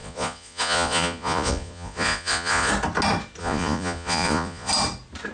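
Irregular metal clicks and clinks of steel gunsmithing tools and parts being handled at a barrel vise and action wrench on a workbench. One clink rings out about four and a half seconds in.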